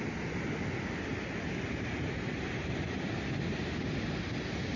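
Surf breaking along the shore, with wind buffeting the microphone as a steady rumbling hiss.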